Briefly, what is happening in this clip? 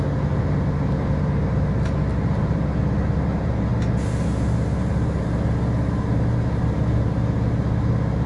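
Volvo B7R coach's six-cylinder diesel engine running steadily with road noise, heard from inside the passenger cabin while underway.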